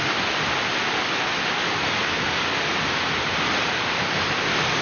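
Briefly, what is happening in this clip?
Loud, steady rush of water from a FlowRider sheet-wave surf machine, its thin sheet of water pumped at speed up the padded ride surface.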